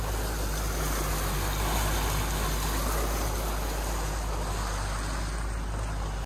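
Twin Mercury 300 outboard motors running at a steady pitch, with water rushing past the hull and wind noise; the sound cuts off suddenly just before the end.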